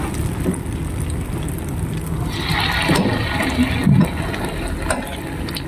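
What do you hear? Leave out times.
Battered champadak pieces deep-frying in oil in a wok.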